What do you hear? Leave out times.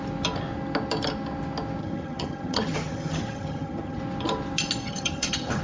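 Adjustable wrench clicking and clinking on a metal nut as the 9/16 lock nut on a material valve's linkage eye bolt is tightened.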